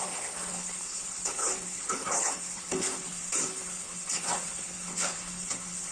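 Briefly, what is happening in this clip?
Shredded potato sizzling as it deep-fries in oil in a wok, while a perforated metal skimmer stirs it, clinking and scraping against the pan.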